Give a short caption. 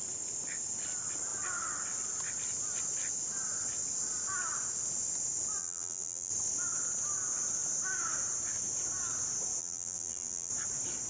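Steady, high-pitched summer chorus of cicadas, the loudest sound throughout.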